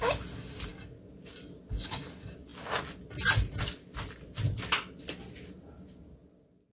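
Hands tossing and mixing seasoned kimchi of young napa cabbage and chives in a stainless steel bowl: wet, squishy rustles and slaps in irregular strokes. The sound cuts off abruptly near the end.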